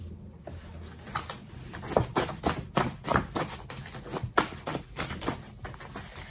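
A deck of paper oracle cards being shuffled and handled: an irregular run of short, soft card clicks and flicks.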